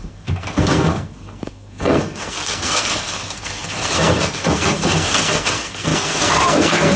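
Fridge-freezer being rummaged in: a sharp knock about two seconds in as a door or drawer is pulled, then rustling and scraping of packets being moved inside.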